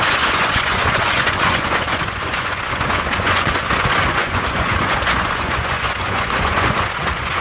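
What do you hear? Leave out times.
Speedboat running flat out at about 60 mph: a loud, steady rush of wind and water noise, with wind buffeting the microphone in the open cockpit. The rush dips briefly a few times.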